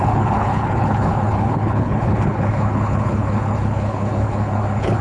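2004 VW R32's VR6 engine idling steadily through a full Billy Boat exhaust with USP test pipe and high-flow cats. A car door shuts about five seconds in.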